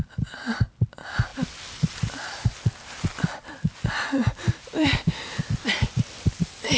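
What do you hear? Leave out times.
A fast heartbeat.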